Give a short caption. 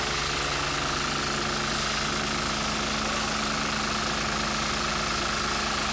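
Reversible plate compactor driven by a KAMA 178F single-cylinder air-cooled diesel engine, running loudly and steadily at working speed while its vibrating plate pounds across loose gravel with a continuous clatter.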